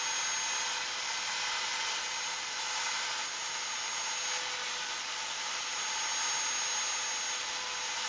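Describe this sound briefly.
BobsCNC E3 desktop CNC router carving stars into a painted wooden board: the router spindle runs at a steady high whine over the hiss of the bit cutting wood.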